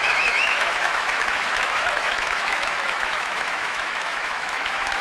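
Large audience applauding, with a brief cheer about half a second in; the clapping eases off slightly toward the end.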